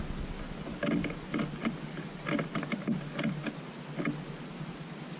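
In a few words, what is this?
wind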